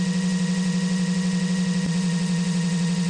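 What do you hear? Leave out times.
A steady, unchanging low hum with fainter steady higher tones above it.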